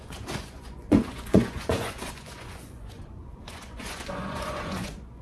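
Clear plastic bags holding canvas baggies rustling and crinkling as they are handled and pulled from a cardboard box, with a few sharper crackles about one and a half seconds in.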